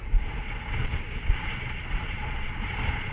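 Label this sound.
wind noise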